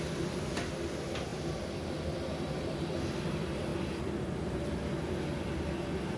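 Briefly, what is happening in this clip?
Gas burner roaring steadily under a large aluminium cooking pot.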